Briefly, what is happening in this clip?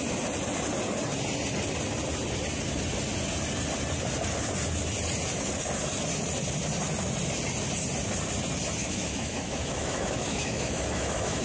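Freight cars of a mixed freight train rolling past close by: a steady rumble and clatter of steel wheels over the rails.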